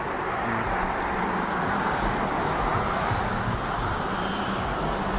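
Road traffic: a car driving past on the street, its tyre and engine noise swelling through the middle and easing off again.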